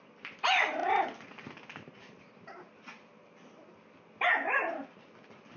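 Chihuahua barking twice, once about half a second in and again near four and a half seconds in, in protest at the sweater it has been dressed in.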